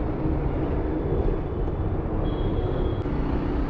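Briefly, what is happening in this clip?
Motorcycle riding through heavy city traffic: a steady rumble of engine and wind noise.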